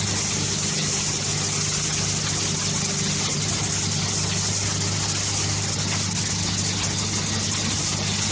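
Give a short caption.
Automatic soldering line with vibratory bowl feeders running: a steady, even machine hum with a strong low tone and a high hiss.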